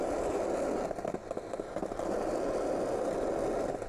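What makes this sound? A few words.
skateboard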